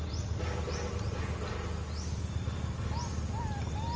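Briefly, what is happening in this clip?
Outdoor ambience around foraging macaques.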